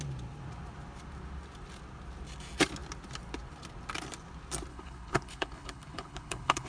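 Plastic toy packaging being opened: a canister's seal is peeled off and a plastic bag is handled, giving scattered sharp crinkles and crackles that come thicker near the end, over a low steady hum.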